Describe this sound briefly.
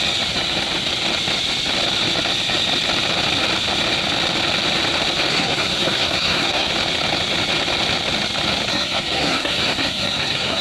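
Motorcycle engine running at riding speed, with wind and road noise, heard from a dashcam mounted on the bike.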